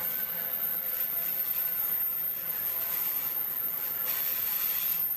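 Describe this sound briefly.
Container wagons of a long freight train rolling past close by: loud, steady noise of steel wheels running on the rails, with a thin steady whine of several tones over it.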